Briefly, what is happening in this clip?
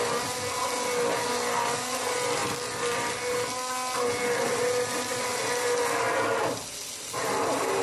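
Handheld immersion blender running in a pot of soup, pureeing cooked cauliflower: a steady motor whine that wavers in pitch as the blade meets the load.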